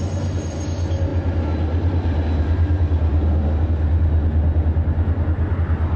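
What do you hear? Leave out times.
An ACE commuter train crossing a steel girder bridge.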